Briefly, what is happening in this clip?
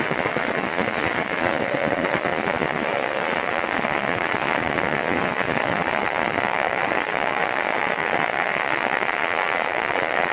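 Steady rush of wind noise over the microphone at road speed on a BMW F700GS motorcycle, with the bike's parallel-twin engine running underneath.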